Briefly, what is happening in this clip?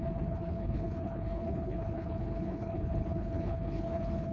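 Scania K230UB city bus heard from inside the cabin while standing still: its five-cylinder diesel engine idles with a steady low rumble and a constant high whine.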